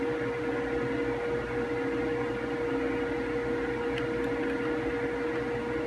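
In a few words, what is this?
electrical hum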